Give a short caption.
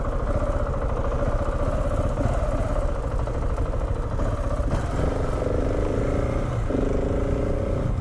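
KTM 690 Enduro R's single-cylinder engine being ridden on the road, its note rising and falling with the throttle and gear changes, with wind rushing over the microphone.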